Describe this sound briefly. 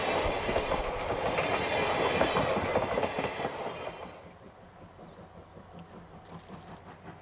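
Steam-hauled passenger coaches of C57 180 rolling by with wheels clattering over the rail joints, growing louder as the train passes close.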